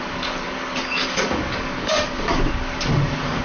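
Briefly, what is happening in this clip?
Sheet-metal knocks and clunks as a Bosch evaporator coil cabinet is set and pushed into place on top of a gas furnace. There are several sharp knocks.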